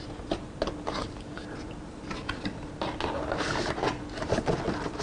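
Small cardboard box being opened by hand: scattered light rustles, scrapes and taps as the inner tray is slid out of its sleeve, busier from about three seconds in.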